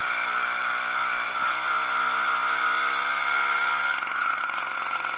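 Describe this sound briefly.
80cc two-stroke motorized-bicycle engine running steadily under way, with a raspy high buzz throughout.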